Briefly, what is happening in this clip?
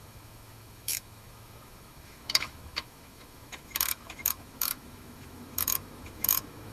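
A 13mm spanner clicking against a nut on the coil pack bracket as it is worked loose.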